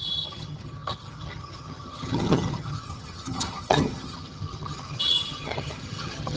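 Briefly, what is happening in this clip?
Fired clay bricks clacking against one another as they are stacked by hand, a handful of sharp separate knocks.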